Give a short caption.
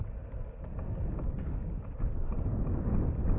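Wind buffeting a bike-mounted camera's microphone while a mountain bike rolls along a dirt singletrack, with low rumble from the tyres over the ground and a few small knocks.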